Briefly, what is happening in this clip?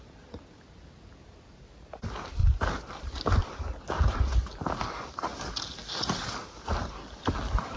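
Hiker's footsteps on a dirt forest trail.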